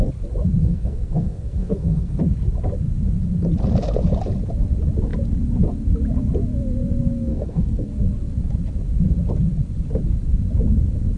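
Steady low rumble of wind and water around a bass boat, with water slapping the hull in quick irregular knocks. A faint wavering whine rises and dips about five and a half seconds in.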